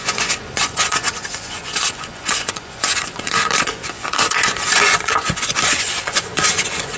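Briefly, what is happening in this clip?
A sheet of origami paper being folded and creased by hand, giving irregular crinkling and rustling with sharp crackles.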